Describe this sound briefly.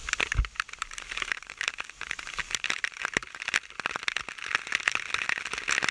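Waterfall spray hitting a body-worn camera at close range: a dense crackle of droplet hits over the rush of falling water.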